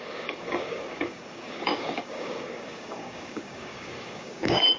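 Steel CV joint parts being fitted onto a splined side-by-side axle shaft: a few light metal clicks, then a sharp ringing metallic clink near the end.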